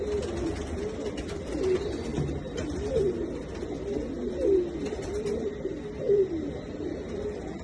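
Several fantail pigeons cooing, their calls repeating and overlapping with one another.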